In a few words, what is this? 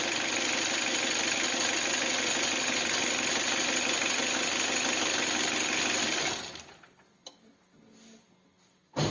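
diesel engine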